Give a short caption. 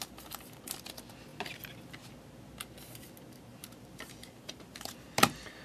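Foil trading card pack wrapper crinkling and tearing as it is handled and opened. It starts with a few faint clicks.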